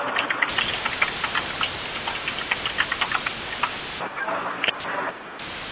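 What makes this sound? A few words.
clicking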